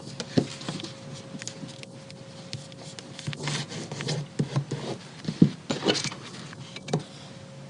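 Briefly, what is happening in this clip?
Book pages being folded by hand: paper rustling and sliding, with irregular taps and rubs as a thin metal ruler is laid against the page and a bone folder creases each fold.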